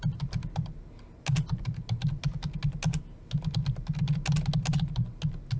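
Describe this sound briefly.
Typing on a computer keyboard: quick runs of keystrokes.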